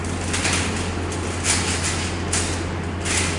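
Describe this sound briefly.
Aluminium-framed walking robot with linear actuators, moving and stepping under a rider.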